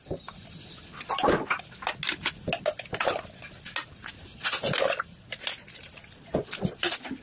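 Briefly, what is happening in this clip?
Stainless steel ladle, pot and bowls clinking and scraping as curry is served, an irregular string of sharp metallic clinks.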